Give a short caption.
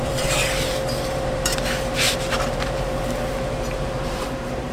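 Crepe-making sounds: a metal spatula scraping and tapping on the crepe griddle.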